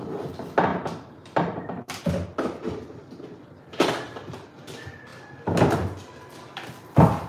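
Knocks and clunks of spice and seasoning containers being set down and shuffled on a wooden kitchen cabinet shelf, about six separate knocks at uneven intervals.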